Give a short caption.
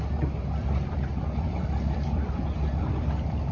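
A boat's engine running steadily, a low even rumble, with water and wind noise over it.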